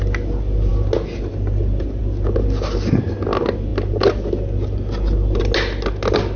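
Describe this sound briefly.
Plastic housing of a Philips Pelican FC6050 handheld vacuum cleaner being pried open along its seam with a thin tool: irregular scraping and clicking of plastic.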